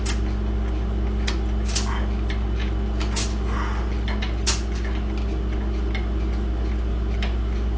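Small sharp clicks and taps at irregular intervals from hand work on parts inside a grandfather clock's case, the sharpest about four and a half seconds in, over a steady low hum.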